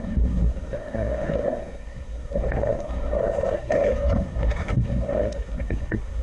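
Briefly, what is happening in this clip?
Muffled underwater noise picked up by a submerged camera: a constant low rumble with water swirling and swelling around it, and a few dull knocks.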